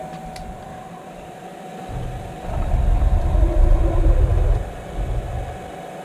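CNC mini mill's axis drive moving the table on its ballscrew, a low rumble from about two seconds in until nearly five seconds, then a short second burst, over a faint steady hum.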